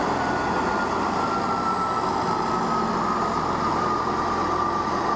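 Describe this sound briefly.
Class 158 Express Sprinter diesel multiple units running past, with a steady diesel engine and wheel-on-rail rumble.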